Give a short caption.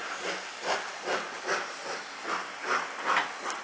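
Steam locomotive's exhaust chuffing as it pulls a train away from a standstill, heard from a carriage behind.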